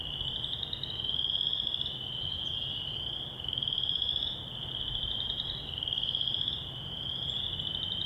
Greentree Pond Spring Peeper, Kirkwood, Missouri, USA - Greentree Pond Spring Peeper
A boisterous spring peeper (chorus frog) in a seasonal pond in Greentree Park.